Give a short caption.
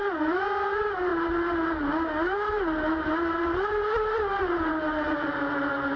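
Twin-engine Apparition RC speedboat running on the water, picked up by its onboard camera.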